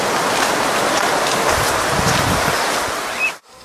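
Hikers walking a dirt trail with trekking poles, over a steady rushing outdoor hiss. There is a sharp click about a second in and a few soft low thuds of footfalls around two seconds. The sound cuts off abruptly just before the end.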